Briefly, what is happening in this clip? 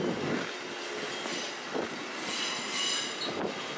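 Amtrak Amfleet passenger coaches rolling past along the platform with a steady rumble and sharp wheel clicks over rail joints.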